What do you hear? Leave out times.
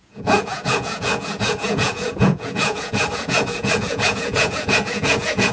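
Hand backsaw cutting into a pine board held in a vise, with quick, even back-and-forth strokes, sawing the sides of a notch for a joint. It comes in several runs.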